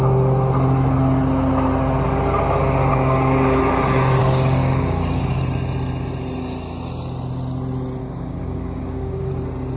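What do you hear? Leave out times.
Grasshopper zero-turn mower's engine and cutting deck running steadily at a constant pitch while it mows and mulches dry leaves.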